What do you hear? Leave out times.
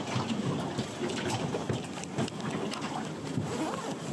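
Boat under way on a choppy sea: steady wind and water noise, with scattered knocks and rattles from crab pots being handled on the deck.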